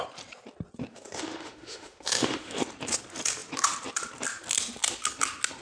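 Crisp, hollow fried panipuri shells cracking and crunching as they are poked open and bitten, with chewing. The crackles come thick and fast from about two seconds in.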